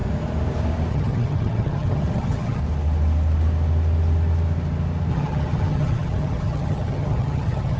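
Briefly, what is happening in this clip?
Cabin sound of a moving Scania L94UB single-deck bus: the rear diesel engine drones low over steady road noise.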